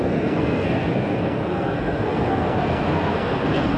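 Steady, loud rumbling noise with faint voices under it.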